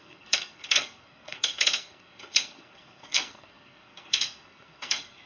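Guess Who character tiles being flipped down one after another on the plastic game board: a run of sharp clicks, about two a second, with a short pause a little past the middle.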